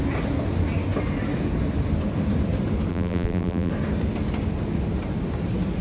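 Escalator machinery running: a steady low rumble with a faint hum.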